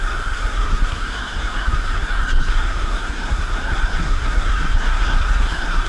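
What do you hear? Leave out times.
Steady rush of flowing water, with a low rumble underneath and a few sharp knocks.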